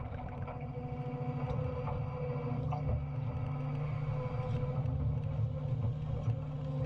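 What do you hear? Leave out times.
Doosan Solar 255 LC-V excavator's diesel engine running steadily under hydraulic load as its shear works a timber pile.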